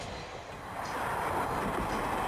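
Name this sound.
train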